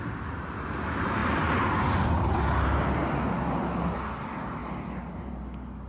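A single road vehicle passing by on the highway: tyre and engine noise swells to a peak about two seconds in, then fades away over the next few seconds.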